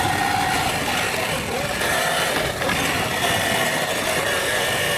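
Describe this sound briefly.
Electric dirt bike riding along a trail: a motor whine that shifts in pitch with speed over loud wind and tyre noise.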